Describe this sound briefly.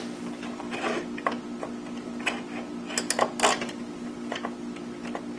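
Irregular clicks, taps and scrapes of a PCIe expansion card and its metal bracket being worked into a motherboard slot and the case's rear bracket opening, as a card that is out of alignment, its bracket bent, is pushed into place. A steady low hum runs underneath.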